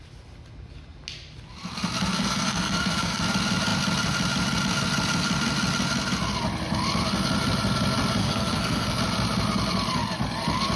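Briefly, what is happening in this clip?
Sewing machine running, a motor whine over rapid needle strokes, stitching a basted folded hem in marine fabric.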